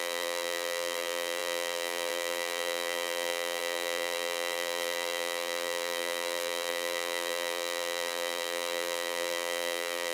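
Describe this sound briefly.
Helicopter in a steady low hover: a loud, unchanging engine and rotor whine with several held tones.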